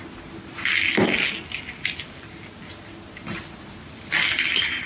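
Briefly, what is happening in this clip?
A broom sweeping a hard floor in three swishing strokes.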